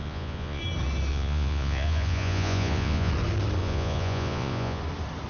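Busy city traffic: a low, steady rumble of bus and car engines, with voices in the background.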